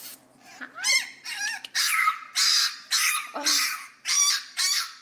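Six-week-old French bulldog puppies yapping: a quick run of about eight sharp, high yaps, starting about half a second in.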